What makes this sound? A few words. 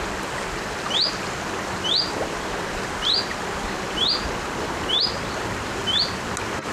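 bird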